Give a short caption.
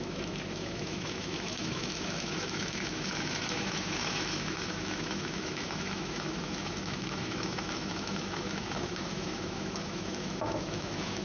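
Naan dough sizzling steadily in a hot, lightly oiled non-stick frying pan.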